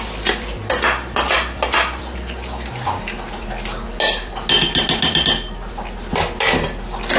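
A spoon scraping and knocking against the inside of a stainless steel mixing bowl as a thick mixture is emptied out of it: a string of clinks and knocks, with a quick run of ringing metal taps about four and a half seconds in.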